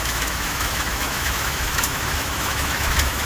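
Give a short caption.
Steady rain falling, with a few faint clicks as a ladle stirs the cast-iron pot.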